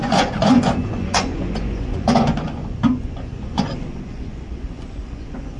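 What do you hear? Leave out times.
Clinks and knocks of a microwave oven's glass turntable plate being set in place by hand.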